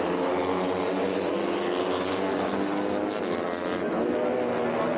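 A field of Moto3 race bikes with 250 cc single-cylinder four-stroke engines running at high revs around the circuit, several engine notes overlapping and shifting slightly in pitch.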